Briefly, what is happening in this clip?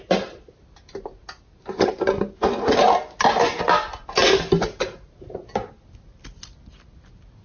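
Small plastic bottles, glitter containers and metal tweezers being handled over a slime tray: irregular clicks, taps and rattles, bunched into two busier spells.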